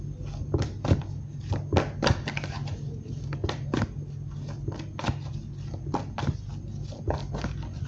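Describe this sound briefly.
A tarot deck being shuffled by hand: irregular papery snaps and flicks of the cards, over a steady low hum.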